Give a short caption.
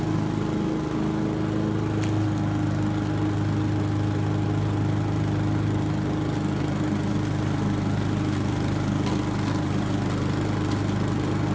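Honda walk-behind lawn mower's single-cylinder four-stroke engine running steadily under load as the mower cuts grass.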